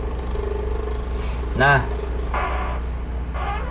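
A steady low background hum with a faint higher steady tone above it, unchanged throughout, with one short spoken word about two seconds in.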